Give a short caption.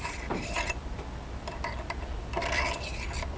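Pen-turning mandrel parts handled by hand: the walnut blank and metal bushings sliding along the steel mandrel rod, with scattered scrapes and light metal clicks as the bushes are turned round.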